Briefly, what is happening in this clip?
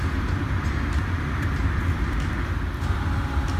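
Car climate-control fan blowing air out of rear-seat footwell vents: a steady rush of air with a low rumble underneath, heard inside the car's cabin.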